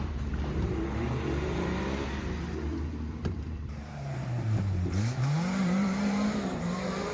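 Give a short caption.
Engine of a modified off-road 4x4 revving up and down as it climbs through deep mud.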